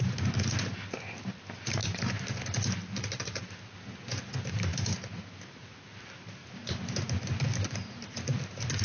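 Computer keyboard typing in short bursts of keystrokes, with a pause of about a second and a half just past the middle.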